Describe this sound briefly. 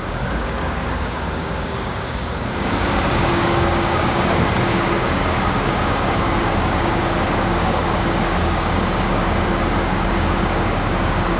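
Diesel shunting locomotive's engine running steadily while moving.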